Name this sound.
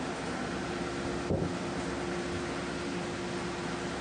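wood slab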